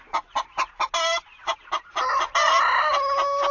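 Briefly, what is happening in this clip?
A string of different animal calls one after another.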